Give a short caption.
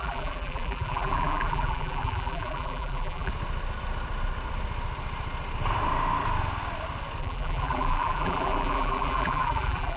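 Motorcycle engine running while riding in city traffic.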